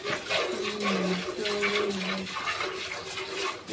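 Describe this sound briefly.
Hand-milking a cow: jets of milk squirting in a steady rhythm into a steel pail that already holds milk.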